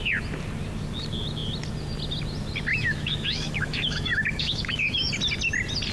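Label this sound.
birds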